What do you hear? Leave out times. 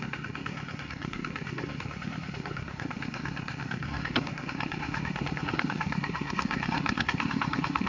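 Single-cylinder diesel engine of a Kubota RT140 Plus walking tractor chugging steadily as it works through wet paddy mud.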